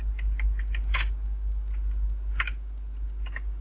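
Typing on a computer keyboard: a quick run of key clicks for about a second and a half, then a few scattered keystrokes, two of them louder. A steady low hum runs underneath.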